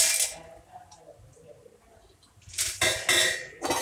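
A metal utensil scraping and clattering against an aluminium kadai of hot frying oil, in three short bursts: one at the start, one around three seconds in and one at the end.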